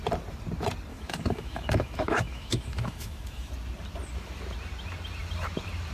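Handling noise: a quick run of clicks and knocks as a phone is moved about inside a parked car, over a low steady rumble. The knocks stop about three seconds in.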